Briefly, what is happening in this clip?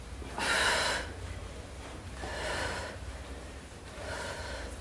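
A woman breathing out hard in short puffs while she holds a forearm plank and bounces her hips from side to side.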